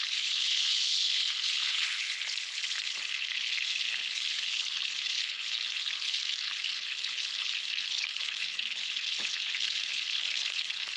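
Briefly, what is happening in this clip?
Food frying in a pan, a steady sizzle.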